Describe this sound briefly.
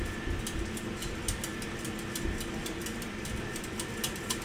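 A wire whisk clicking and scraping against a metal saucepan as a sauce is whisked, in many quick irregular ticks.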